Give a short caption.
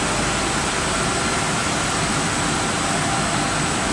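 Nordmeccanica Super Combi 3000 film laminator running in production: a steady, even machine hum with faint constant whining tones and no change in pace.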